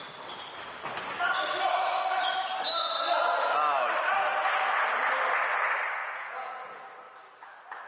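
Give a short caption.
A basketball bouncing on a hardwood gym floor, each knock echoing in a large, nearly empty hall.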